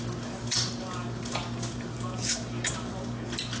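A handful of small sharp clicks and smacks from people eating pineberries, the loudest under a second in, over a steady low hum.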